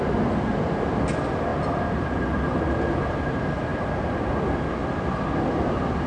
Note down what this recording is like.
Recorded around 8:30AM from a balcony near the Rijswijkseplein, The Hague. At my girlfriend's house you can hear a never ending stream of traffic sounds. There's an elevated train, many cars and motorcycles, trams (with their squeaking wheels) and even a few boats. A very rich mixture, so I tried to record it.